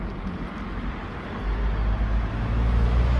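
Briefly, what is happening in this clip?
Road traffic.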